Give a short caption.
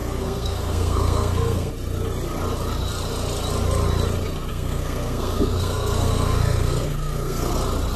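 A steady electric motor hum with one sharp click.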